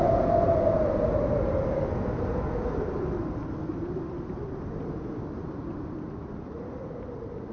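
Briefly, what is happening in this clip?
A long steamship whistle over a low rumble.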